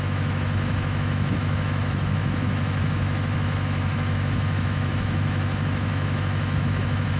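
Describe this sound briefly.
Case 580K backhoe's diesel engine running steadily while its backhoe boom, stick and bucket are worked.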